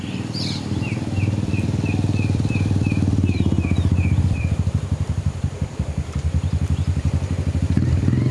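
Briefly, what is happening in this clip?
A vehicle engine running, its pitch rising and falling over and over as it changes speed.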